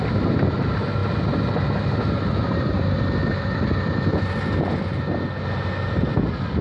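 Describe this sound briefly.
Komatsu D155A crawler bulldozer running close by: its diesel engine is loud and steady, and its steel tracks clank as it works the sand.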